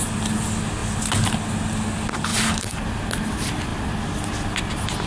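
Handling noise while the phone is moved over a pile of picture books: a few sharp clicks and taps with a brief rustle about halfway through, over a steady low hum.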